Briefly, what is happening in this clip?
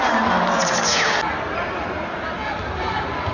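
Basketball game heard from the stands of a large arena: a ball being dribbled on the hardwood under the chatter of the crowd.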